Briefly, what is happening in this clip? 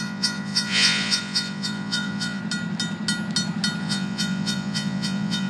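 A RACO mechanical crossing bell ringing with rapid, evenly spaced strikes while the crossing signals flash, over a low steady drone.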